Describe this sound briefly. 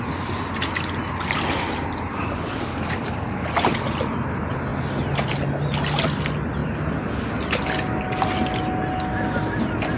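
Flat-bottomed rowboat being rowed: oars dipping and dripping, water lapping and sloshing at the hull, with scattered irregular clicks and knocks.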